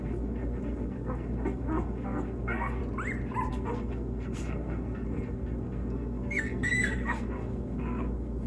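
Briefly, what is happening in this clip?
Newborn Belgian Malinois puppies squeaking and whimpering as they nurse: scattered short high squeaks.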